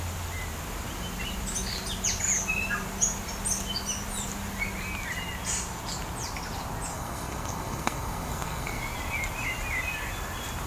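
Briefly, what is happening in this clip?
Several birds chirping and calling, many short calls scattered throughout.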